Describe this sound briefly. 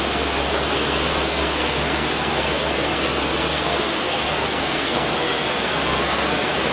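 Biesse Stream edge-banding machine running.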